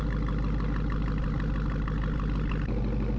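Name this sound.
car exhaust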